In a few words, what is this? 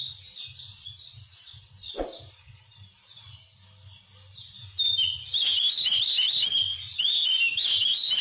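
songbird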